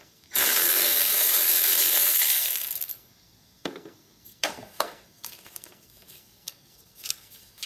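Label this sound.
power ratchet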